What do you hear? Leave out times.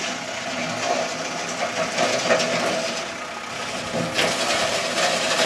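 Compact tractor's engine running steadily.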